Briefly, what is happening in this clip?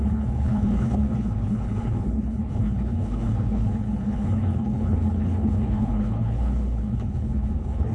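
A vehicle driving along a sandy dirt track.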